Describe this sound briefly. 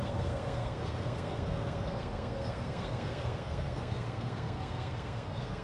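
Steady low rumble of distant traffic.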